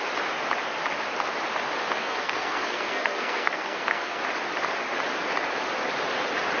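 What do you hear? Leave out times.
An audience applauding, a steady, dense clapping that keeps up without a break.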